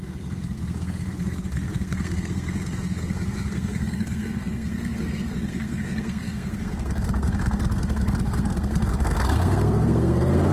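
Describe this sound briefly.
Freshly rebuilt Crusader 454 big-block V8 marine engine running with water spraying from its wet exhaust.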